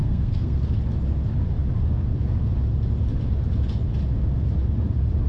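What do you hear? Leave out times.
Daewoo BS106 diesel city bus heard from inside the cabin while driving: a steady low engine rumble mixed with road noise, with a few faint rattles now and then.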